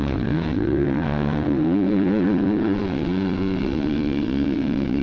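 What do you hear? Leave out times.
Motocross bike engine at racing revs, its pitch rising and falling again and again as the rider accelerates and backs off round the dirt track.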